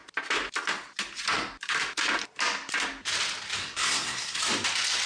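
Kitchen items being handled: an irregular run of sharp knocks, clicks and taps, several a second, like dishes, cutlery and a baking tray clattering.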